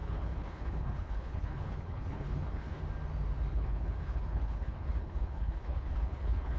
Spring St SE, Smyrna, GA, USA - Recording In A Gazebo
A recording of Smyrna Market Village as heard from under a gazebo. There are lots of traffic sounds around this area, but you can also hear some sounds coming from nearby shops.